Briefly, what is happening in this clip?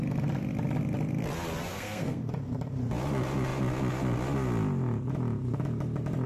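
Engine of a 200 cc underbone drag bike running in place and being revved again and again, its note sweeping up and falling back between stretches of steady running.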